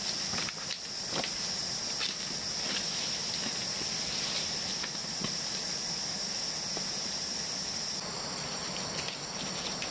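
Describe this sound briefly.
Steady high-pitched drone of jungle insects, with scattered sharp knocks, snaps and rustles as sago palm frond stalks are cut and handled.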